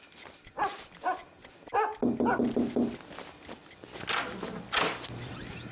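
A dog barking in a quick run of about five barks, then two loud, sharp sounds about half a second apart.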